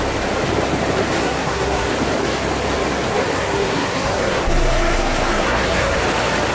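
Steady rushing of a stream, with low wind rumbles on the microphone starting suddenly at the beginning, about four and a half seconds in and again near the end.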